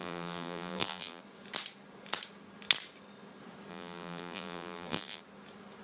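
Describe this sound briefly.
A homemade relay ignition-coil driver giving about eight sharp snaps at irregular intervals over a faint steady electrical hum.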